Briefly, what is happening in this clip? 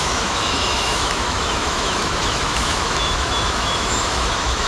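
Steady hiss of rain falling on a flowing river.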